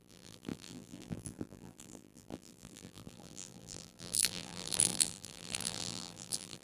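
Dog rubbing its head and neck along a carpet, a rustling scrape with its collar jingling, starting about four seconds in; before that only faint scattered ticks.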